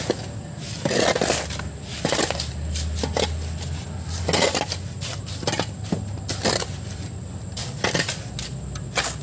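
Several hand shovels scooping river sand and tossing it into a steel dump-truck bed. Irregular short scrapes and thuds, roughly one every second, from several workers at once.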